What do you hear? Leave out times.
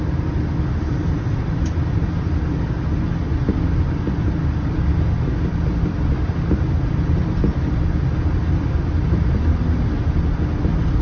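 Boeing 787-9's GEnx-1B turbofans heard from inside the cabin: a steady low rumble as the jet rolls on the ground.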